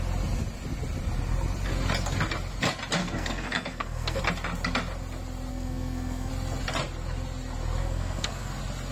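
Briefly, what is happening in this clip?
JCB 3DX backhoe loader's diesel engine running steadily under digging work.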